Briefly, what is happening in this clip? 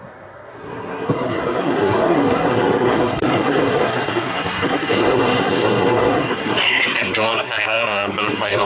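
British Airways Boeing 787 Dreamliner on short final.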